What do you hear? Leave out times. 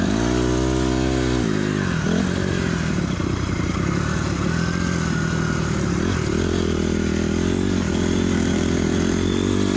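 2006 Honda CRF250R's single-cylinder four-stroke engine being ridden hard, revving up and falling back again and again, heard from on the bike.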